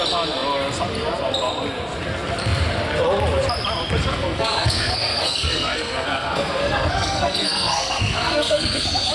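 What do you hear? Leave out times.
Live game sound of a basketball game in a sports hall: the ball bouncing on the wooden court, short high sneaker squeaks and players' voices calling out, all echoing in the large hall.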